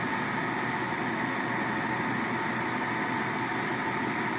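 Food processor motor running steadily, its blade grinding a thick falafel mixture of soaked fava beans and chickpeas.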